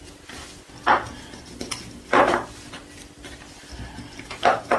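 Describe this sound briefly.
Wooden rolling pin knocking and rolling on a wooden tabletop while modelling dough is rolled out and handled: irregular sharp knocks and clatters, some in quick clusters, with light rubbing between them.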